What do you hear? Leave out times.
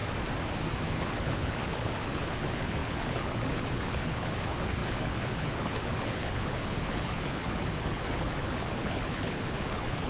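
Steady rain, an even hiss that holds the same level without breaks or changes.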